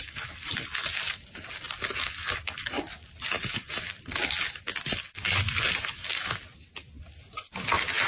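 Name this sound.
plastic bag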